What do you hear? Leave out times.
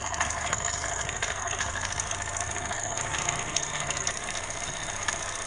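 Jensen 75 toy steam engine running on steam.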